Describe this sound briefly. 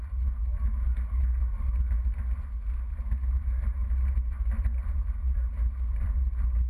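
Off-road 4x4 driving along a rough dirt track: a steady, deep engine and road rumble, with many small knocks and rattles as it jolts over the rocky surface.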